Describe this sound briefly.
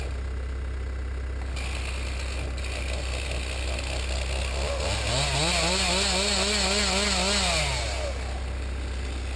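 Caterpillar 277B compact track loader's diesel engine running steadily.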